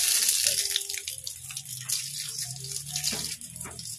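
Hissing water spray from a hose-end car wash spray nozzle. The spray gets quieter about a second in.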